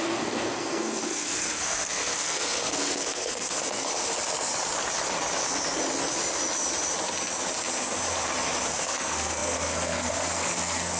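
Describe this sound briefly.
OO gauge model Warship locomotive and its coaches running along the track, a steady mechanical running noise.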